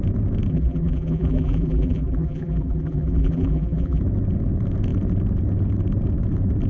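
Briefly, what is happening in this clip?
Mountain bike rolling over a street of hexagonal concrete pavers: a steady, loud rumble from the tyres and frame, with constant fine rattling as the wheels cross the joints between the blocks.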